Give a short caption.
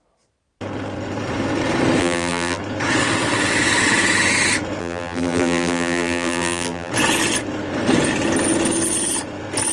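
Drill press boring through a small metal plate.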